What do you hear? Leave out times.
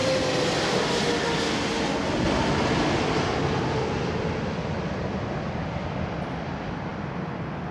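Boeing 777's twin turbofan jet engines as the airliner passes low overhead on final approach.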